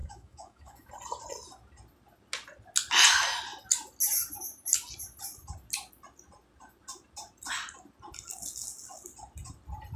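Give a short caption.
Close-up eating sounds: a samosa being chewed, with wet mouth clicks and smacks over a fast, even ticking.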